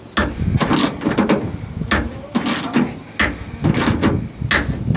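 Socket ratchet wrench clicking in repeated strokes, about two a second, as it cranks a bolt down to collapse a rivet nut against the sheet metal.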